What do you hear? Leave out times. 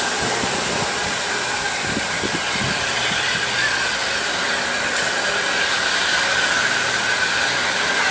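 Saddle-tank steam locomotive approaching in the distance, a steady sound without distinct beats.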